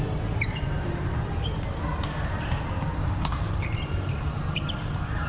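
Badminton rally on a wooden court: sharp racket strikes on the shuttlecock and brief high squeaks of court shoes, over a steady low rumble in the hall.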